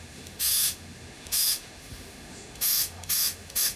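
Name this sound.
cordless screwdriver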